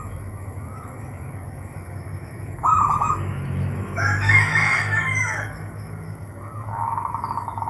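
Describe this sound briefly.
Birds calling and chirping.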